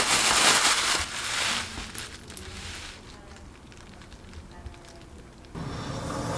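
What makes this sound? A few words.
plastic bag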